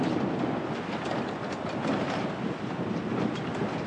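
Pearson 35 sailboat's mainsail flapping and rattling in gusty wind while it is lowered for a reef, a rapid, irregular fluttering over steady wind noise.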